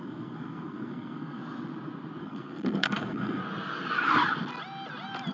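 Road and engine noise of a car driving on a wet road, heard from inside the cabin. There is a sharp knock about three seconds in, a short, louder squeal-like rise a second later, and a few brief tones near the end.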